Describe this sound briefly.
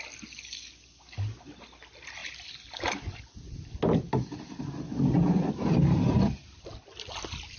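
Paddling a small wooden boat: irregular paddle strokes splashing and dripping in the water, with a few sharp knocks of the paddle against the hull.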